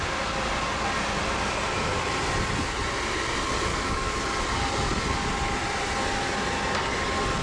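Grain auger running, carrying soybeans up from its hopper: a steady mechanical hum with a few faint steady tones.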